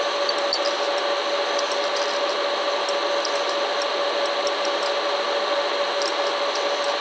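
Room tone: a low, steady hiss with faint constant tones from the recording's background noise, with a few faint ticks scattered through and a small click about half a second in.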